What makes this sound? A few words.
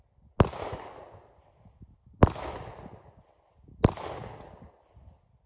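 handgun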